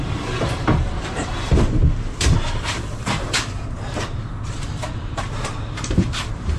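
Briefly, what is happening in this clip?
A dishwasher being lifted and pushed into place in a kitchen cabinet opening: a run of irregular knocks, bumps and scrapes of the appliance against the cabinet boxes.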